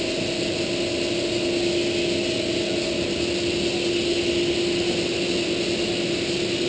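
Steady machine hum: one constant mid-pitched tone with a weaker overtone over an even hiss, unchanging throughout.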